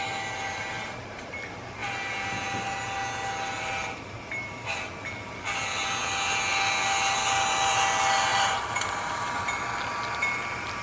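Diesel locomotive horn sounding a chord in the grade-crossing pattern: two long blasts, a short one, then a final long blast. This is the warning for the road crossing the Santa Fe locomotive is approaching.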